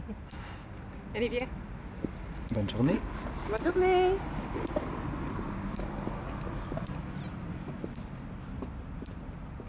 Electrical fence near a pedestrian way. A young child is astonished of my recording.
Ottignies-Louvain-la-Neuve, Belgium, 11 March 2016, ~20:00